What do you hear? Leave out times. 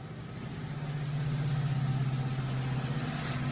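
WDP-4D diesel-electric locomotive's EMD two-stroke V16 engine running under power, a steady low drone that grows louder as the train accelerates toward and past the listener.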